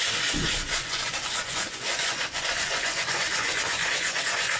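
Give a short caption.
Shaving brush lathering shaving soap onto a bearded face: faint, quick brushing and swishing of the bristles through the lather.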